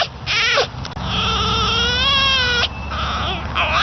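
Marmots squealing as they wrestle: a couple of short high squeals, then one long wavering whine of about a second and a half, then more squeals rising in pitch near the end.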